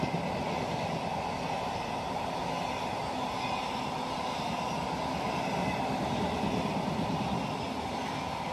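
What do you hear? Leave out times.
Intermodal container freight train running past, its wagons giving a steady rumble and rattle of wheels on rail.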